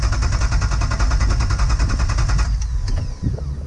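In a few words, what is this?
engine starter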